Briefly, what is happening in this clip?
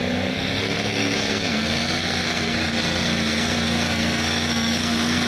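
Diesel 4WD pickup truck pulling a sled at full throttle.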